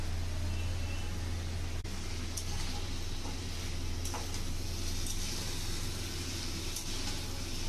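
Ladle stirring curry in a steel pot, then, after a short break in the sound, a steel spatula stirring and scraping mixed vegetables frying in an iron kadai, with a faint sizzle and a few sharp scrapes. A steady low hum lies under it all.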